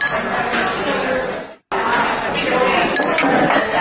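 A glass tumbler knocked against a bar counter, giving sharp ringing clinks: once shortly after the start and a few more near three seconds in, over a steady bed of voices. The sound drops out completely for a moment just before the halfway mark.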